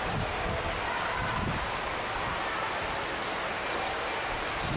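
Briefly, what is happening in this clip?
Insects trilling steadily on one high pitch over a steady outdoor background hiss.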